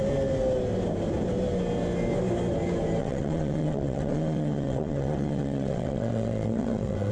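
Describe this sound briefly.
BMW E36 M3's 3.0-litre straight-six at full throttle from a standing start, heard from inside the race car's cabin: the engine note climbs through each gear and drops back at several quick upshifts.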